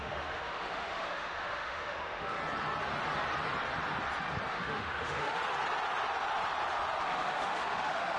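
Football stadium crowd noise, a steady din of many voices that grows louder about two-thirds of the way through.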